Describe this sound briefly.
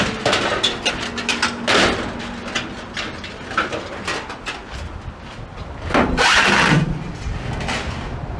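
Irregular knocks and clatters of hard objects being handled.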